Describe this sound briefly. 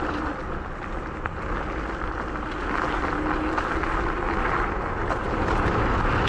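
MS Energy X10 electric scooter riding along a gravel path: steady tyre noise on the gravel with a low rumble, and a faint motor whine sliding up and down in pitch with the speed.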